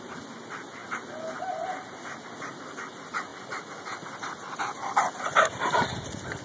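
English pointers panting as they run up close, a faint string of short quick breaths about two a second, loudest a little after the middle.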